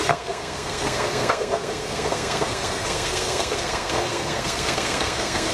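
Giant mining dump truck tipping its load: a steady rush of rock and earth sliding out of the raised bed, with a few knocks.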